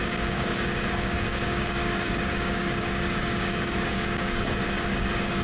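Room tone: a steady electrical hum with hiss, and a faint click about two-thirds of the way through.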